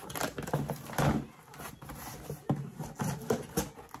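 A shipping box and its packing being opened and handled by hand: an irregular run of rustles, scrapes and knocks, the loudest about a second in.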